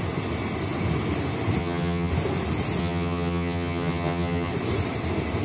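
Blue sleeper-class passenger coaches of an express train rolling past on the adjacent track: a steady rumble of steel wheels on the rails.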